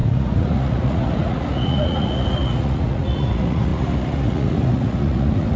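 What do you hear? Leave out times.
Busy city street traffic: car and motorbike engines running steadily in passing traffic, with several short high-pitched toots scattered through.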